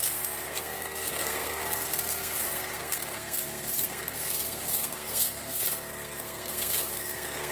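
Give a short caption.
Firman backpack brush cutter's engine running hard as it cuts through dry grass and small woody shoots, with scattered sharp ticks as stems are struck.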